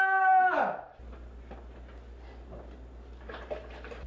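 A young man's long, loud scream at one steady pitch, which falls off and ends about a second in. After it comes a quiet kitchen with a low hum and a few faint clinks and taps of a frying pan and utensils at the stove.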